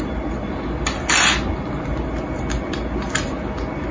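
Light clicks and taps of a thin spatula against a small metal tin of black powder and the mixing plate, as the powder is tapped out for black urushi. A brief scrape comes about a second in.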